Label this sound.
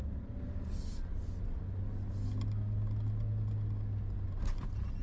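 car engine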